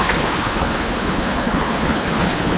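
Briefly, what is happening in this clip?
City street traffic: a steady wash of passing motor vehicles and road noise.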